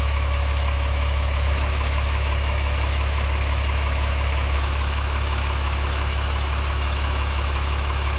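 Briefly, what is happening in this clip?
Truck engine idling steadily with a constant low rumble.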